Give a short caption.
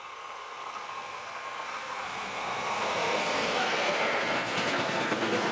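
Electric locomotive hauling a freight train of covered goods wagons past at speed.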